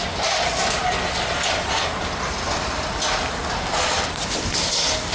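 Outdoor background noise: a steady low rumble with about five or six soft knocks and scuffs spread through it.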